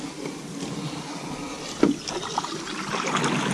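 Canoe sounds on the water: water and hull noises as the boat is moved about, with one sharp knock about one and a half seconds in.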